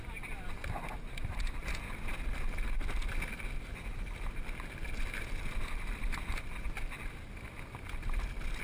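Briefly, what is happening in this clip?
Mountain bike rolling down a rocky dirt trail: tyres crunching over rock and gravel and the bike rattling, with frequent knocks over the bumps.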